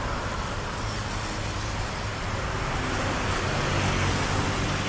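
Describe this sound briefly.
City road traffic: a steady rumble of cars going by on a multi-lane avenue.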